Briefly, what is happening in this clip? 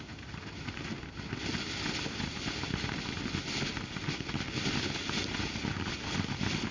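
Ground fountain firework spraying sparks.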